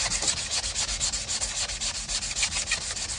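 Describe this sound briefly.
Hand wet-sanding of a scratched car body panel with fine 2000-grit waterproof sandpaper on a sanding block, levelling the scrape so no step is left before painting. The paper makes a steady, rapid back-and-forth rubbing hiss.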